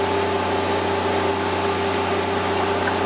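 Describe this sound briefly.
Steady machine hum with a constant mid-pitched tone, unchanging throughout.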